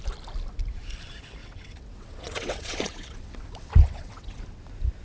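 A hooked largemouth bass splashing at the water's surface as it is played in on the line. There is a loud low thump a little after three and a half seconds in and a smaller one near the end.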